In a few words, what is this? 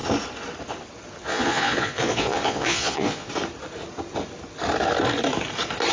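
scissors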